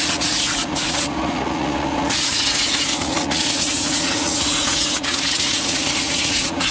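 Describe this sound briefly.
New air compressor running with a steady motor hum, while compressed air hisses from a blow gun drying wet parts.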